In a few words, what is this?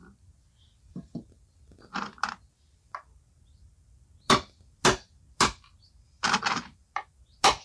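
food preparation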